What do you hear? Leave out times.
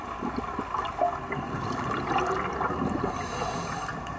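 Underwater sound picked up by a diver's camera.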